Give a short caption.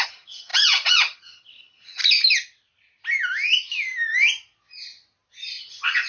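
Indian ringneck parakeet calling: a quick run of short chirps, arched whistles and squawks.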